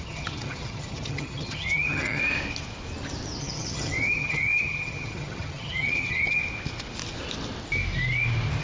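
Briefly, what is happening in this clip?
A bird calling faintly in the background.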